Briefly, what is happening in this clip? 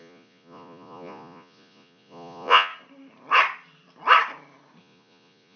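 Small dog growling in a run of short grumbles.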